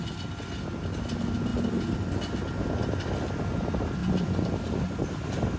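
Tractor pulling a seed planter, with a low steady hum under a dense clattering rattle from the planter's stalk-crushing rollers. That roller noise is the only noise the planter makes, a sign that the sowing is running well.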